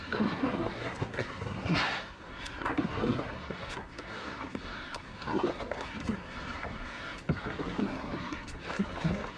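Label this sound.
geese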